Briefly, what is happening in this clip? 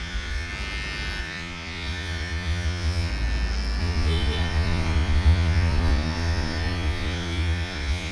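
Electric pet grooming clippers running with a steady buzz while trimming a Shih Tzu's coat.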